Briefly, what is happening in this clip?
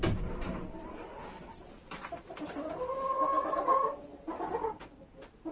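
Poultry calling in a barn.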